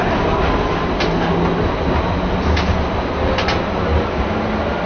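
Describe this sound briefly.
Light-rail tram running along the line, heard on board: a steady rumble of wheels on rail with scattered clicks and knocks.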